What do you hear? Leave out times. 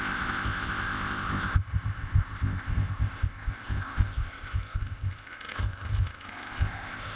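Go-kart engine running hard.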